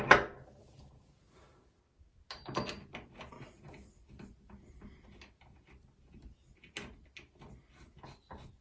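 Clicks and knocks of a cross-head tap handle being fitted back onto its spindle and its small retaining screw turned in by hand. There is a louder clatter just after the start and another about two and a half seconds in, then light scattered ticks.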